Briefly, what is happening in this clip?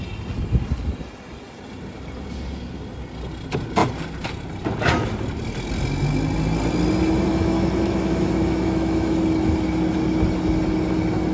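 Old Mack rear-loader garbage truck with a McNeilus packer body running.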